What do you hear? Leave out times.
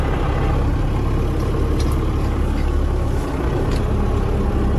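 Belarus tractor's diesel engine running steadily while driving, heard from inside the cab.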